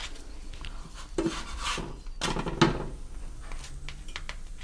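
Metal spoon spreading tomato sauce across a chapati on a wooden chopping board: a series of soft scraping strokes, the two loudest in the middle.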